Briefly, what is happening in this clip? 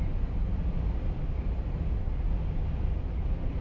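Volvo FH truck cruising at motorway speed, heard from inside the cab: a steady low rumble of engine, tyre and road noise.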